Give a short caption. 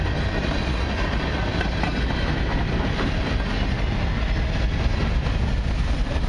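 Freight cars of a long mixed freight train rolling past on steel wheels over the rails, a steady, continuous sound heaviest in the low end.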